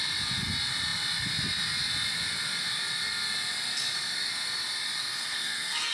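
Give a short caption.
Steady high hiss throughout.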